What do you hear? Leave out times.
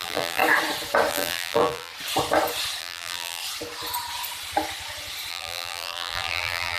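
Grated carrots sautéing in ghee in a non-stick kadhai, with a faint steady sizzle. A wooden spatula stirs them, its strokes scraping and knocking against the pan at uneven intervals.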